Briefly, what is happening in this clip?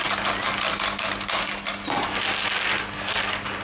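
Whole almonds poured out of a plastic tub onto a black metal baking tray.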